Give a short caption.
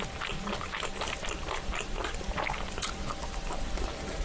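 Close-miked chewing of a sausage-and-onion bread roll: soft, irregular crackles and crunches of the golden crust as she bites and chews.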